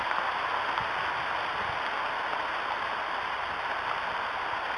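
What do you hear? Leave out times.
Steady rain falling on the nest sticks and surrounding leaves, a constant hiss with a few sharper drop ticks now and then.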